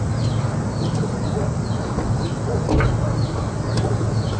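A single sharp plastic click about three seconds in as an LED headlight bulb is worked into the back of a headlight housing, with a smaller click near the end. A low steady hum and faint bird chirps sit underneath.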